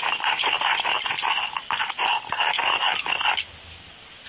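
Chopped onion being crushed between a cylindrical grinding stone and a flat stone slab (sil-nora). It makes a rapid, irregular crunching crackle as the stone is rolled and pressed back and forth, and stops about three and a half seconds in.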